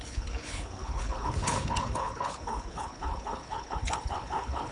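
A hen clucking in a quick, even series of short notes, about four or five a second, starting a little over a second in.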